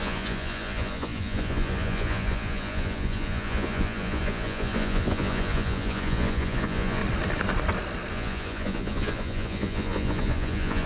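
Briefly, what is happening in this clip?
Mountain bike riding fast over a dry dirt trail: constant tyre noise and crunching with scattered knocks and rattles from the bike, under a heavy rumble of wind on the microphone.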